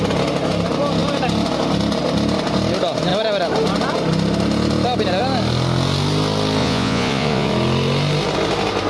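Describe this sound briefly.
Two-stroke single-cylinder engine of a Lambretta 150 scooter running.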